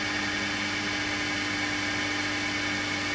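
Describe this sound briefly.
Car engine and exhaust running in gear on a rolling-road dyno, wheels spinning on the rollers.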